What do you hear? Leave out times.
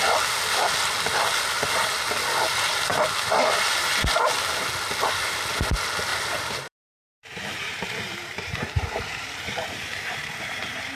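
Onion and spice masala sizzling steadily as it fries in oil in a metal kadai, stirred with a metal spatula that scrapes and clicks against the pan several times. The sizzle breaks off briefly a few times.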